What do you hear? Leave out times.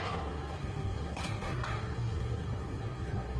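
Steady low rumble of passing heavy traffic.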